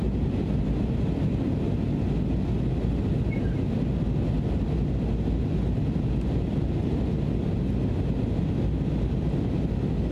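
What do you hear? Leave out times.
Steady low rumble of a jet airliner's engines and rushing air heard inside the passenger cabin, unchanging throughout, as the aircraft descends toward landing.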